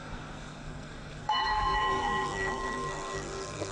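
Altar bell struck once about one and a half seconds in, ringing with several clear tones that slowly fade. It marks the blessing with the monstrance at Benediction of the Blessed Sacrament.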